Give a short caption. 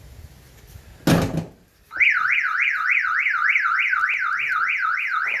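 A single thump.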